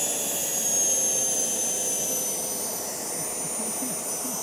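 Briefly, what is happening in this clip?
Homemade Kamps-design gas turbine running on kerosene.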